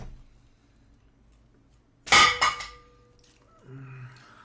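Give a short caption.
Table-side eating noise.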